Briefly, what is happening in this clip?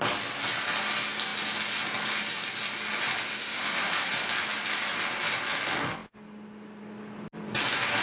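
Stick (MMA) electrode arc welding on the thin sheet steel of a washing-machine cabinet.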